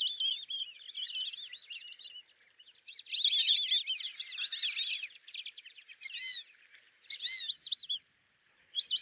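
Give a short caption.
Flock of lesser whistling ducks calling: dense runs of short, high-pitched chirping whistles, overlapping and coming in bursts.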